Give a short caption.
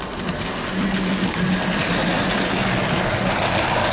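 Hornby OO gauge SE&CR Wainwright H Class model tank locomotive running on track with a coach: a steady motor hum and wheel-on-rail noise, with a few light clicks.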